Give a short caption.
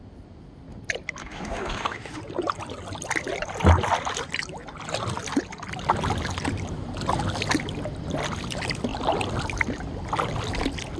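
Kayak paddling on a calm river.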